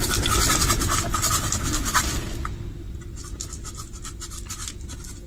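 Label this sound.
pouring grit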